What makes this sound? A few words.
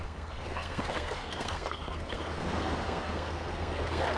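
aquarium water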